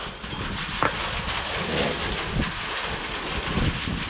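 Wind buffeting the camera microphone: a low, uneven rumble with a couple of faint ticks.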